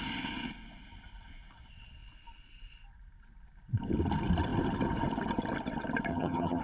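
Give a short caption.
A scuba diver breathing through an open-circuit regulator.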